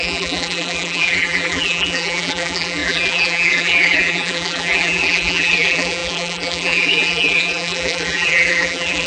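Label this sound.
birds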